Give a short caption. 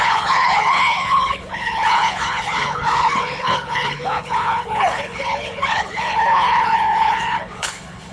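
Spectators and players yelling and cheering.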